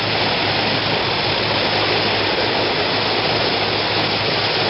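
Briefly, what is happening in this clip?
Large Marine Corps transport helicopter running on the ground: a steady engine and rotor din with a low hum underneath.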